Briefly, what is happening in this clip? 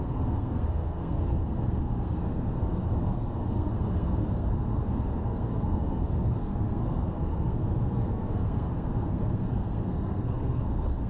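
Steady road and engine noise of a car cruising at motorway speed, heard from inside the cabin.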